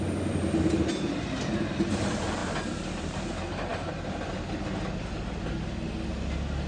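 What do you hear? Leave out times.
Titan Trackmobile's air horn sounding the grade-crossing signal: long, long, short, long.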